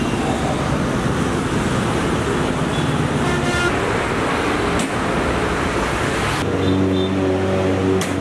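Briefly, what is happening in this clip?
Busy city road traffic: vehicle engines running and passing, with a few short horn toots.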